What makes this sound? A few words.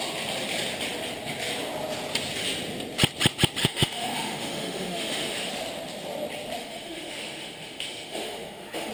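gunshots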